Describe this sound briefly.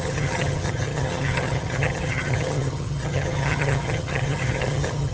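Hand-cranked drill with a 3/16-inch bit boring an axle hole through a balsa wood block: faint, irregular crunching and ticking as the bit cuts and the crank turns, over a steady low hum.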